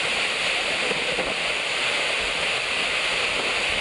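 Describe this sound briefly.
Waterfall plunging into a pool.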